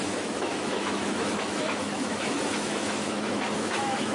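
Moving diesel locomotive heard from its outside walkway: steady engine hum under a constant rush of running noise, with steel wheels clicking irregularly over rail joints a few times a second.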